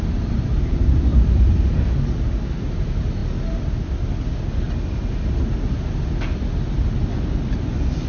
Estr. dos Índios - Bairro do Limoeiro, Arujá - SP, 07432-575, Brasil - Paisagem Sonora para projeto interdisciplinar de captação de áudio e trilha sonora
Áudio captado com intuito de compor um paisagem sonora de um cena sonorizada em aula.
Por ter sido captado em Arujá uma cidade com cerca de 85.000 mil habitantes nos traz o silêncio e a calmaria de uma cidade de interior, diferente da quantidade massiva de sons presentes na cidade de São Paulo durante todo o dia, no áudio o que nós recorda que estamos em uma metrópole são os sons de aviões, e carros ao longe passando na estrada, podemos ouvir também o latido constante de um cachorro em certos momento e pessoas fazendo suas tarefas diárias.
- Bairro do Limoeiro, Arujá - SP, Brazil, April 2019